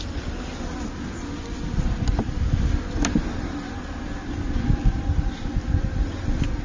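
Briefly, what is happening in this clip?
Steady buzzing of honeybees flying around the hives of a colony that has just swarmed.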